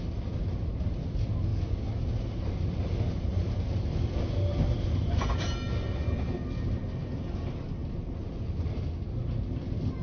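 Historic electric tram running along street track, heard from inside the car: a steady low rumble of wheels on rails. About halfway through, a single sharp metallic clang rings on briefly.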